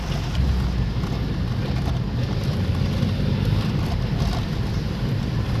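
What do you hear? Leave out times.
Car engine and tyre rumble heard from inside the moving car's cabin.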